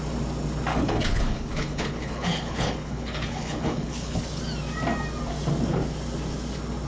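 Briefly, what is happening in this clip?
Several house cats meowing over and over, short separate calls from different cats, the hungry calling of a group waiting to be fed. There are two sharp knocks.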